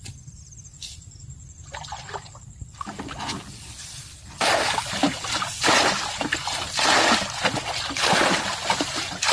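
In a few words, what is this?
water splashing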